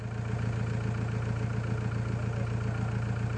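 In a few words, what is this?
diesel engine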